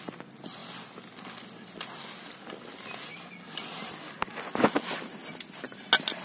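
Hand-mixing pakora dough in a steel bowl: fingers squeezing and tossing drumstick leaves, sliced onion and spiced flour dough, a steady rustling stir with scattered clicks, and two louder knocks against the bowl a little past the middle.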